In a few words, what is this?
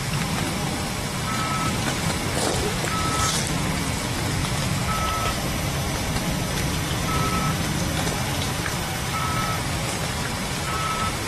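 beep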